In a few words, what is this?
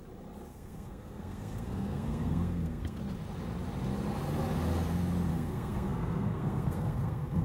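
car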